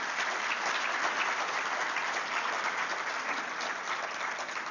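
A large audience applauding, many hands clapping together in a dense patter that eases off near the end.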